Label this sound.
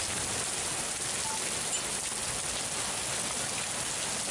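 hail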